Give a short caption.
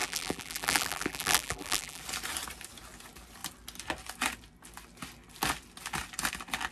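Plastic bubble mailer being handled and opened: irregular crinkling and crackling of the poly film, with some tearing.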